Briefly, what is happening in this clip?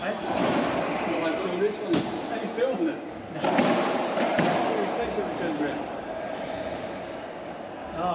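Racquetball play in an echoing court: repeated sharp smacks of the ball off racquets and walls, with short high squeaks of shoes on the wooden floor.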